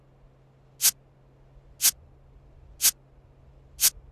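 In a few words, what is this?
countdown timer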